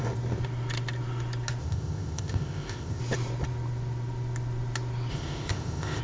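Scattered faint clicks and taps of plastic Lego bricks as the built model is handled and turned, over a steady low hum.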